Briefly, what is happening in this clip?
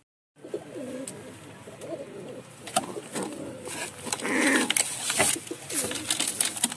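Domestic pigeons cooing: low, rolling coos repeating over and over.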